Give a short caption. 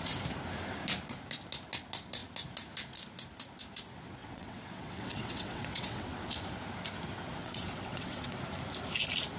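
Boiled eggshell crackling and clicking as hard-boiled eggs are cracked and peeled by hand over a bowl of water, coming in several runs of rapid clicks, with light splashing of water.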